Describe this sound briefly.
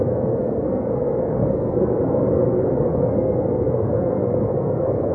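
Wind blowing on the microphone: a steady, dense rushing noise with no distinct events.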